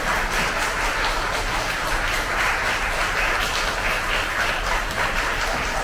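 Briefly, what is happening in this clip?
Audience applauding in a concert hall, heard from backstage through the open stage door.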